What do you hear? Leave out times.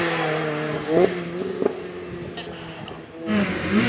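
Race car engines driven hard, one competition car after another on a hillclimb road, each pulling up through the revs and dropping back at gear changes.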